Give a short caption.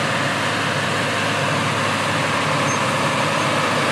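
AGCO White 8810 tractor's diesel engine working steadily under load, pulling a field cultivator through sod.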